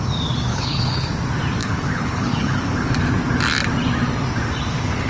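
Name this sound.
zip tie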